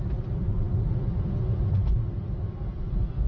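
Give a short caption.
Steady low rumble of road and engine noise heard from inside a moving car's cabin.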